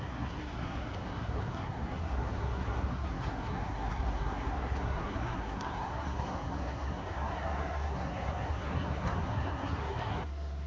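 Steady city street traffic noise with a low rumble: vehicles passing on a wet road. It drops away abruptly near the end.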